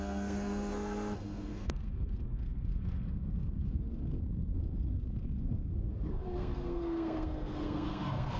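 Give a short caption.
Race touring car's engine heard from inside the cabin under power, its note rising slowly with two drops at gear changes.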